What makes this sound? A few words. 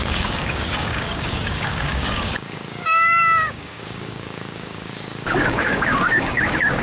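cat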